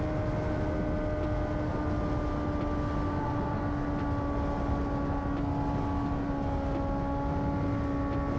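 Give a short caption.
Yamaha R6's inline-four engine running at a steady high note at highway speed. The pitch climbs slowly.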